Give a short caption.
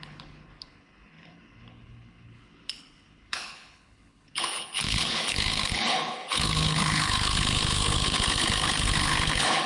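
Milwaukee M18 FUEL high-torque cordless impact wrench hammering in three runs.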